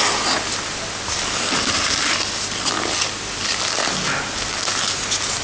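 Silicone spatula folding and pressing macaron batter against the sides of a glass bowl, soft wet swishes and scrapes about once a second: the macaronage stage, meringue being folded into the almond flour and sugar.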